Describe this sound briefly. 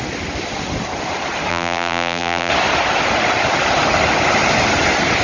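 Rough storm surf.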